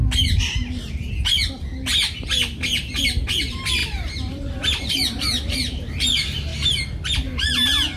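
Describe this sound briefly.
A flock of caged lutino parakeets chattering: many quick, high-pitched squawks and chirps overlapping one another without pause.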